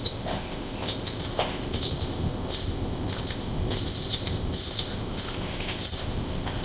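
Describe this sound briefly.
Tropical forest ambience: a steady high-pitched insect hum.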